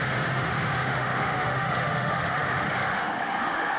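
Hindustan tractor's diesel engine idling steadily.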